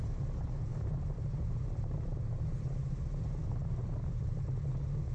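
A sport-fishing boat's engine running steadily: a loud, even low drone with a hiss of water and air noise over it.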